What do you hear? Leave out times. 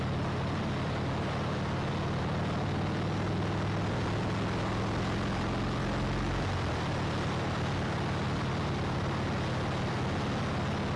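Loud, steady wind noise buffeting the action camera's microphone while riding, with a low engine drone underneath.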